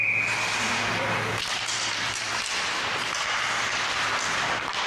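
Ice hockey play in an arena: a constant hiss of skates on the ice, broken by several sharp clacks of sticks and the puck. A steady high tone sounds for the first second and a half.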